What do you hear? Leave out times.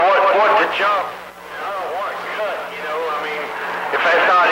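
Other stations' voices coming in over a CB radio receiver's speaker, muffled and too garbled to make out, in stretches with a steady hum under them.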